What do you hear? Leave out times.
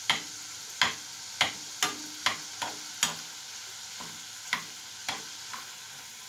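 Prawn heads and a whole garlic clove frying in oil in a non-stick frying pan, sizzling steadily.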